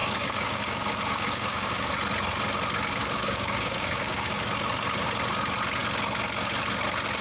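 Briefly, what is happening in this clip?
Freshly overhauled Mitsubishi L300 four-cylinder diesel engine idling steadily with its valve cover off.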